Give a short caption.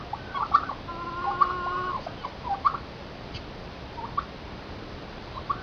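Poultry, chickens and a turkey, making many short scattered clucks and chirps.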